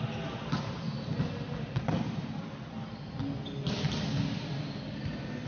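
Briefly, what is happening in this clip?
Ball game on a hard court: scattered thuds and knocks over a steady hubbub of voices.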